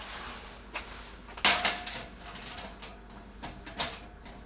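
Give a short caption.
Screwdriver tightening the shoulder bolts of a generator interlock plate on a steel Square D breaker panel cover.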